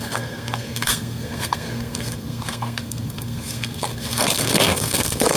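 Fingers picking at the cellophane shrink-wrap on a sealed trading-card hobby box: one sharp click about a second in, then the plastic crinkling and tearing open for the last second and a half.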